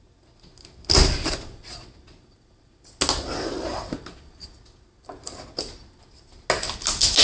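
A knife slitting and scraping the plastic shrink-wrap on a cardboard product box: a few short crinkling scrapes with quiet pauses between them, then steady crackling and crinkling of the film near the end as it is torn loose.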